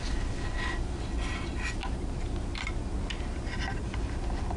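Mechanical keyboard being handled and flipped over on a felt desk mat: a scatter of faint clicks and light knocks from the case and keycaps, with one sharper click about halfway through.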